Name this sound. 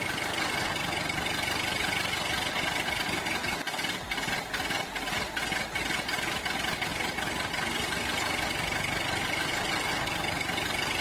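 toy tractor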